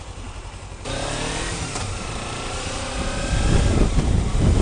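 Motorcycle engine accelerating, its note rising from about a second in, then a louder low rumble of wind on the microphone builds near the end as speed picks up.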